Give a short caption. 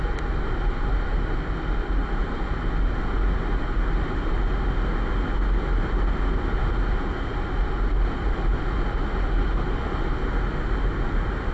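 Steady wind rush and road noise from a motorcycle cruising at constant speed, heard through a bike-mounted camera, with heavy low rumble on the microphone and no change in pace.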